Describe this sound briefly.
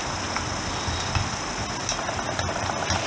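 Light metal clicks and taps of a rocker shaft and rocker arms being worked by hand into a Honda CB125S's aluminium cylinder head.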